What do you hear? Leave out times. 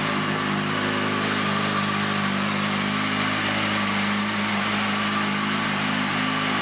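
2007 Yamaha YZF-R1's inline-four engine idling steadily, just after being started, through an aftermarket slip-on exhaust.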